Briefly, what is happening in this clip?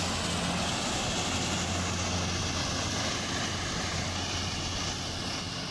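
John Deere tractor mowing with a front-and-rear disc mower combination: a steady engine drone under the whir and hiss of the spinning mowers.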